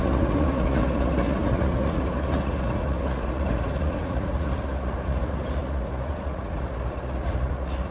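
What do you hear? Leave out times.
Class 08 diesel shunter's English Electric six-cylinder engine running as the locomotive hauls coaches slowly past.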